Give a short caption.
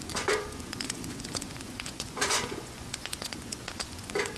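Wood fire crackling in a small wood-burning camp stove, the BondStove Mini.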